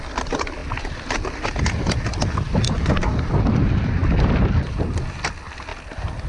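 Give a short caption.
Mountain bike riding over a gravel forest track: wind rumbling on the action camera's microphone, with many sharp clicks and rattles from the bike and the stones under the tyres.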